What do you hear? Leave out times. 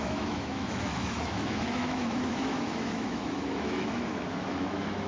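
Several BriscaF1 stock cars' V8 engines running around the oval: a loud, continuous mix of engine notes that rise and fall as the cars go by.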